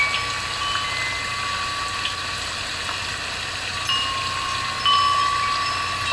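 Soft, high chime tones at several pitches, held and overlapping, with new notes coming in near the start, about four seconds in and about five seconds in.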